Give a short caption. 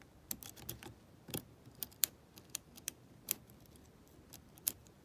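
Small metallic clicks and ticks of a lock pick probing and lifting the pin tumblers of a brass Lockwood 120N padlock under a tension wrench.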